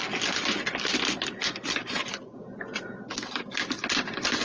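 Small clear plastic bag of screws crinkling and crackling as it is handled, a rapid run of crackles with a brief lull about halfway through.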